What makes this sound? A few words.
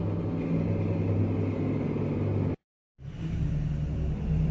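metal lathe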